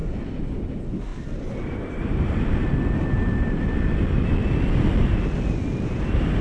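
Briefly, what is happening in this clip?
Wind buffeting the camera's microphone in paraglider flight: a loud, unsteady rush of low noise that swells and eases throughout.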